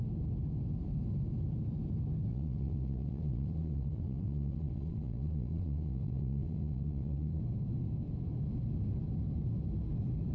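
Jet airliner cabin noise during the climb after takeoff: the engines and the rushing air heard from inside the cabin as a steady, deep rumble.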